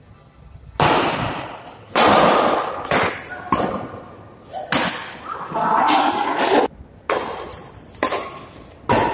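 Badminton rackets striking a shuttlecock in a rally: sharp hits about once a second, each trailing off in the echo of a large hall.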